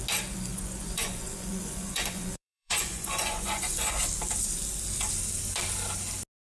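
Crushed garlic sizzling gently in butter and ghee while roasting on a low flame, stirred with a steel spoon that scrapes the small pan and clicks against it now and then. The sound cuts out twice briefly.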